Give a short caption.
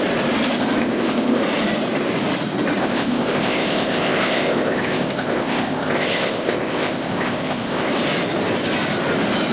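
Freight train cars rolling past at speed, with a steady rumble and repeated clacks as the wheels run over rail joints.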